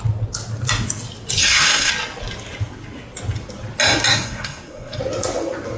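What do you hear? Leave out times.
Metal ladle scraping and clicking on a pan as it spreads semolina pancake batter in circles.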